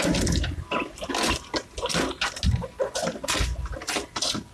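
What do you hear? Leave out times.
Quail pecking and tearing at a locust on a dusty wooden cage floor: irregular sharp taps and crunches, some much louder than others.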